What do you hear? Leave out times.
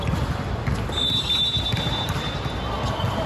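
A volleyball hit with a sharp smack.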